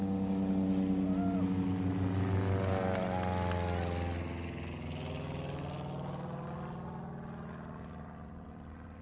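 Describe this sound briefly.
The magniX eCaravan, a Cessna 208B Grand Caravan retrofitted with a 750-horsepower all-electric motor, flies by overhead just after takeoff.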